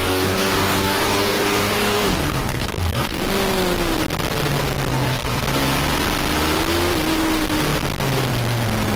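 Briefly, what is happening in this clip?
Pit bike's single-cylinder engine recorded on board, with heavy wind and rumble on the microphone.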